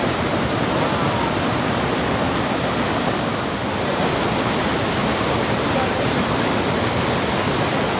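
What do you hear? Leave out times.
Waterfall rushing: a steady, even sound of falling water.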